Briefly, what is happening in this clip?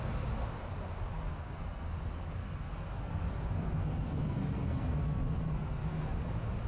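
Open-top double-decker tour bus on the move.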